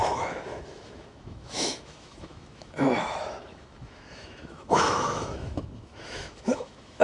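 A man's heavy breathing from exertion on a steep uphill climb: about six hard, noisy puffs and sniffs through the nose and mouth, spaced irregularly, close to the microphone.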